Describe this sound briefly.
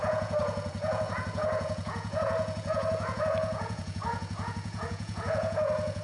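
Four-wheeler (ATV) engine idling steadily.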